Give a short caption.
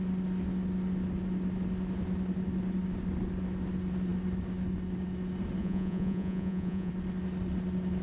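Racing kart engine heard from on board at full race speed. Its pitch climbs and varies.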